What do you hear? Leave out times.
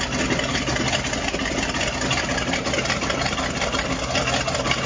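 MerCruiser 7.4 L 454 big-block V8 in a sterndrive boat running on the trailer with its Corsa Captain's Call side exhaust open, exhaust and cooling water blowing out of the hull-side ports.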